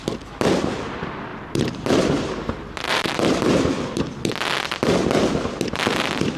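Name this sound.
fireworks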